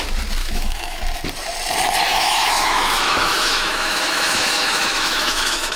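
A thermite mix of magnetite black sand and aluminium powder burning, a steady loud hissing roar, with crackling in the first second or so.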